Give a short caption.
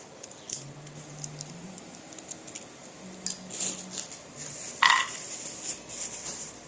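Walnut shells being broken apart and picked over by hand on a plastic bag.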